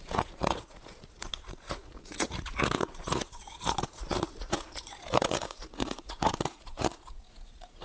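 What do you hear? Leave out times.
Chunks of crushed ice being bitten and chewed close to a clip-on microphone: a continuous run of sharp crunches and cracks.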